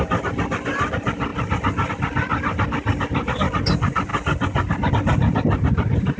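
N&W J-class 611 steam locomotive approaching at speed, its exhaust beats and running gear heard as a rapid, even pulsing rumble that grows a little louder toward the end.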